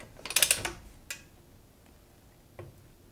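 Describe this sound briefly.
Click-type torque wrench clicking off as it reaches the set torque of 80 foot-pounds on car lug bolts, in short clusters of sharp clicks with a few single ones. On the front bolts each one is given a double click.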